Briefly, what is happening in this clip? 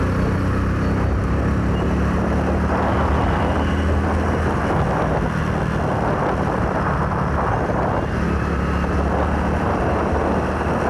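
Motorcycle engine running steadily at a cruising speed, heard from the rider's seat, with a rushing noise of wind over the microphone that swells and fades.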